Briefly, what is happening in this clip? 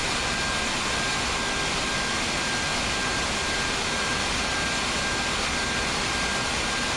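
Steady flight-deck noise of a Boeing 737 MAX in the climb: a loud, even rush of air and engine noise that does not change.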